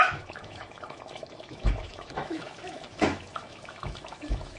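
A pot of thick lamb shank and potato curry bubbling on the hob, with a few louder pops as the sauce spits.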